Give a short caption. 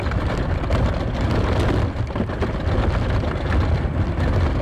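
A gravity-powered soapbox cart rolling at speed, with the continuous rumble and rattle of its wheels on the track and wind buffeting its onboard microphone.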